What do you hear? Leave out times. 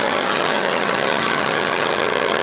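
A few clicks.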